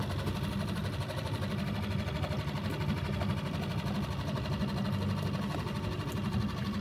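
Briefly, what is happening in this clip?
A boat's engine running steadily at a constant speed, an even low drone that neither revs up nor slows.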